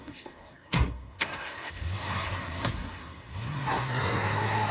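A sharp thump about a second in, then a car engine starting and running, growing louder toward the end.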